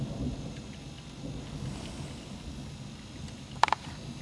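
Low rolling thunder rumble during a rainstorm. A sharp double knock comes near the end.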